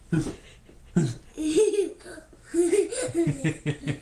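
A man and a young child laughing in several short bursts.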